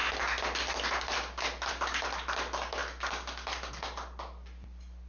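Small audience applauding, with separate claps easy to pick out; the clapping thins and dies away about four seconds in.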